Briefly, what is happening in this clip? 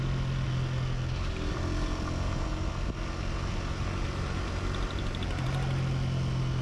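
Honda CG125's single-cylinder four-stroke engine running under way, its pitch holding and shifting with throttle and gear changes.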